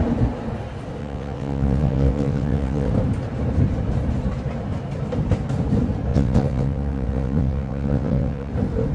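Miniature ride-on railway train running along its track: a steady rumble of wheels on rail, with a few sharper clacks over rail joints a little past the middle.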